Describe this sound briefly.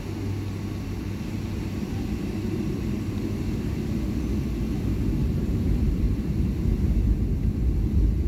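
Airliner jet engines heard from inside the cabin while taxiing: a steady low rumble with a constant hum.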